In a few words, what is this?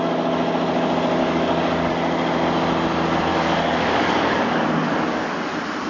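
vehicle engine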